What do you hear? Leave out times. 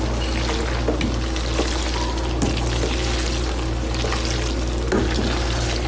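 A utensil stirring and tossing spaghetti in a thick cream sauce in a frying pan: soft, wet stirring with a few light clicks of the utensil against the pan, over a steady low hum.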